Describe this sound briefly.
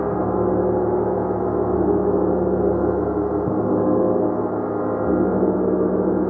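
A gong played continuously in a sustained wash: many overlapping ringing tones held at a steady level with gentle swells, its sound lying mostly in the low and middle register.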